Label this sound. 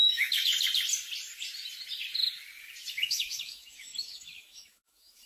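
bird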